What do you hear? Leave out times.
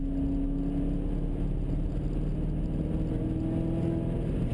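2002 Mustang GT's 4.6-litre V8 through long-tube headers and a straight-piped exhaust, heard from inside the cabin.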